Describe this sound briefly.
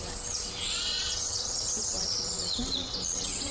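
Birdsong: several birds chirping and trilling in quick repeated phrases, over a faint steady background of ambient noise.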